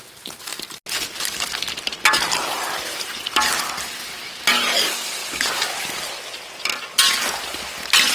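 Fried chicken wings sizzling as they are tossed in tomato sauce in a large wok. A metal spatula scrapes through them and strikes the wok about five times.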